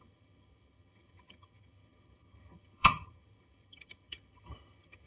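Hand wire stripper closing on a wire: one sharp click about two and a half seconds in, then a run of small clicks and ticks as the wires are worked.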